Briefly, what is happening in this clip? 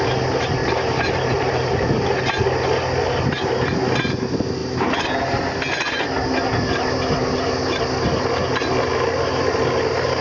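Truck-mounted borewell drilling rig at work: its engine runs steadily under a dense rattling noise of drilling with the rod down in the hole.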